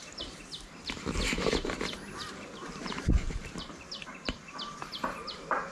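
Short high chirps of small birds scattered through the background, with some rustling and one sharp thump just before three seconds in.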